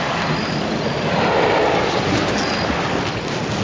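Steady outdoor ambience at night: an even hiss of noise with no clear single source.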